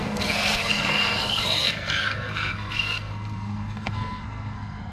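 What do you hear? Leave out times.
Losi Baja Rey RC trophy truck on a 3S LiPo, its brushless motor and drivetrain whining up and down in pitch as the throttle is worked again and again. Short bursts of tyre and dirt noise come as it lands and slides.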